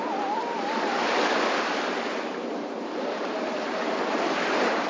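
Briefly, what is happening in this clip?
Small waves washing onto a sandy beach.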